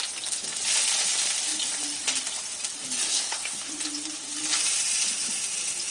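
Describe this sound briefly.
Raw bottle gourd wedges sizzling in hot mustard oil in a steel kadai, the sizzle flaring up several times as more pieces are laid into the oil.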